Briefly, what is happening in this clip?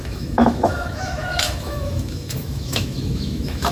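Chicken clucking and calling in the background.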